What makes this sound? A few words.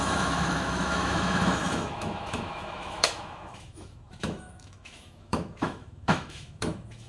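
wood lathe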